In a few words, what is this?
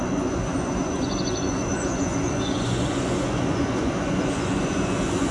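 electric train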